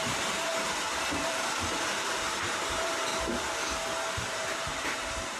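A motor-driven fan or blower running: a steady rush of air with a faint, steady hum in it, easing off slightly over the seconds.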